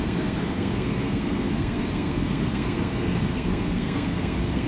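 Commuter train running at speed, heard from inside the passenger coach: a steady low rolling noise of wheels on track and car body, with no distinct clicks or horn.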